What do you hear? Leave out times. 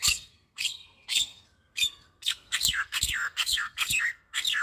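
Javan myna (jalak kebo) singing. A single note comes first.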